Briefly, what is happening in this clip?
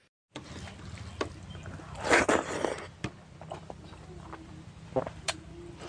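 Close-miked eating by hand: rice and curry worked between the fingers, with chewing and lip smacks.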